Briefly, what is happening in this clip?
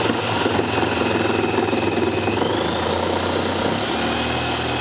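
Bosch GST 8000 E corded jigsaw running steadily while cutting through a block of wood.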